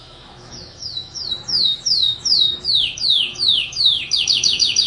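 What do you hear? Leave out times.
Domestic canary singing.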